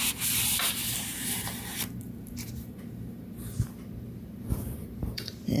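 Rustling of a clear plastic bead bag and a paper card being handled and laid down on a wooden board for about two seconds, then a few light taps.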